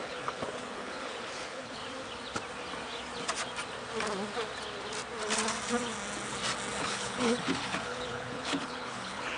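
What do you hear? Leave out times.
Honeybees buzzing around an open hive, a steady hum with single bees flying close past the microphone in rising and falling buzzes; the colony is agitated after being opened.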